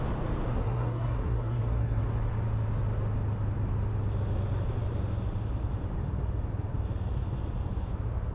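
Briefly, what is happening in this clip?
Small motorcycle's engine running under way in traffic, a steady low hum, with the rush of wind over the microphone.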